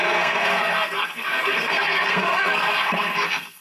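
Sitcom studio audience laughing loudly for about three and a half seconds after a punchline, then dying away, heard as played through a television.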